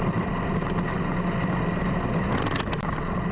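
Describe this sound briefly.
Engine of a small sand rail running steadily under way over sand, its pitch rising and falling slightly.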